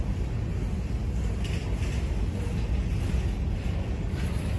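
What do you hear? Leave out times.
Covered hopper cars of a freight train rolling past over a grade crossing.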